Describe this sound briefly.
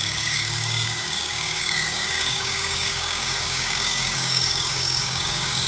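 Electric drill running steadily, its core bit grinding a hole through a glass window pane while water is poured on to cool it.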